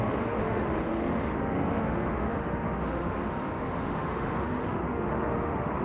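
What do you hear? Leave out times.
Diesel engine of a Scania-chassised Modasa Zeus double-decker coach running as the coach moves slowly, a steady low drone.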